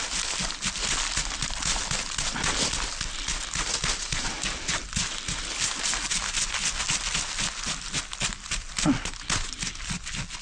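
Footsteps crunching and crackling through dry leaves and twigs on a forest floor, several steps and snaps a second at an uneven pace.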